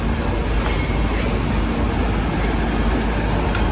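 Tilt-tray tow truck running its winch and hydraulics to draw a car up the tilted tray: a steady mechanical drone with a faint high whine over it.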